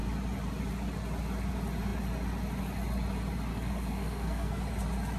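Steady low mechanical hum, like a motor running at idle.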